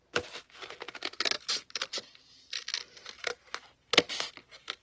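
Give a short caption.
Scissors cutting out a printed waterslide decal from its paper sheet in many short, irregular snips.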